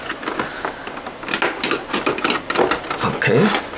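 A thin metal pry tool working into the seam of a plastic LCD monitor case, with a handful of sharp clicks as the plastic bezel clips are pried apart, mostly in the second half.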